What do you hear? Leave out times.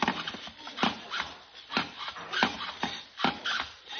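Dome panel servos of an R2-series astromech droid replica whirring and clicking as the pie panels open and close, in an irregular run of about a dozen short bursts.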